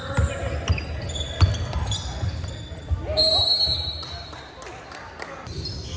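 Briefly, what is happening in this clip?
Basketball bouncing on a hardwood gym floor during play, with players' voices calling out, all echoing in a large gymnasium.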